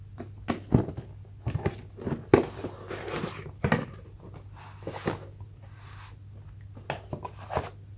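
Cardboard phone box being opened by hand: a string of scrapes, taps and rustles as the lid comes open, then paper leaflets rustling as they are lifted out near the end.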